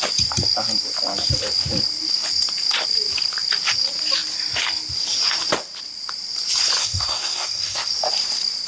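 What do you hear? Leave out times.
Crickets and other night insects chirring steadily in two high-pitched bands, with scattered clicks and rustles over them.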